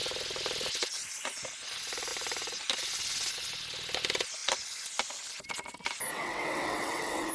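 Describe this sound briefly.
A sandpaper-faced, vacuum-connected hand sanding block rubbing back and forth on a wooden board, over the hiss of a shop vacuum drawing air through the block. A few knocks are heard.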